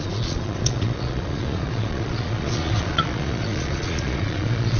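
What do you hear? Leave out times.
Knife slicing through a tomato held in the hand, small faint cuts, scrapes and clicks as the pieces drop into a wooden mortar, over a steady low hum.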